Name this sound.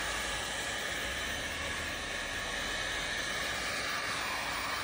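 heat gun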